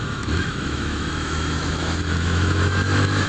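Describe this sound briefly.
Honda CG 150 Fan motorcycle's single-cylinder four-stroke engine running while riding in town traffic, with wind rushing over the helmet microphone.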